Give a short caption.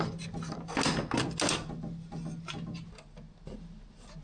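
Scattered clicks and knocks with bits of scraping as hands slide, seat and latch boards in the card slots of a Doremi ShowVault cinema server in a Christie projector, metal and plastic parts clicking into place.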